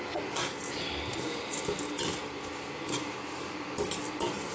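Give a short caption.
Steel spatula scraping and knocking against a steel kadhai while stirring poha (flattened rice) as it roasts on low heat, in irregular strokes.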